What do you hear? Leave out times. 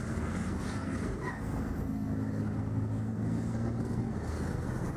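Leopard 2 tank on the move, heard from on top of the hull: its V12 diesel engine and tracks run loud and steady, the engine note rising and falling as speed changes, with a few short squeaks.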